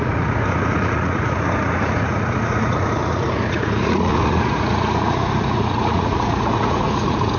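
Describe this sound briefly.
Road traffic: motor vehicle engines running and accelerating, their pitch rising slowly.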